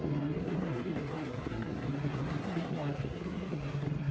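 Boat motor running steadily at a constant low hum, with wind buffeting the microphone.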